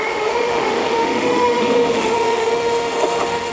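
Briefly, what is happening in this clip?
EMU electric local trains running at speed on parallel tracks: a loud, steady rumble of wheels on rail.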